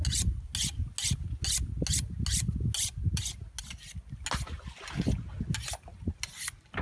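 A long fillet knife drawn again and again along a sharpening steel: short scraping strokes, about two or three a second, with a brief pause about four seconds in.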